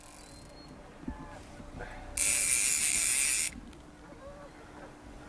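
Fly reel's click-and-pawl drag ratcheting in one fast, loud, high buzz lasting about a second and a half, a little over two seconds in, as line runs through the reel while a hooked rainbow trout is played.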